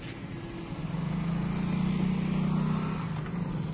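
Road traffic: a passing motor vehicle's engine hum and tyre noise swell for about two seconds, loudest around the middle, then fade.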